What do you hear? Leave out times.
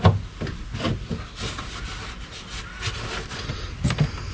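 Clicks and knocks of hands working hose, wiring and plastic fittings against an aluminium boat hull.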